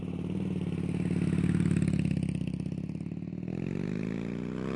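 2004 Harley-Davidson Softail Springer's Twin Cam 88 V-twin running through Samson staggered downturn exhaust pipes, a steady loping idle. Near the end it revs up, rising in pitch.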